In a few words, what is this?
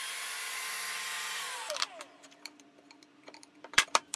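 table saw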